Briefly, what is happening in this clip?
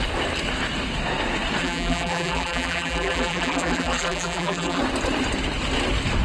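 Mongoose Ledge X1 mountain bike riding fast down a dirt trail: steady rumble of wind on the mic and tyres on dirt, with scattered clicks and rattles from the bike over bumps.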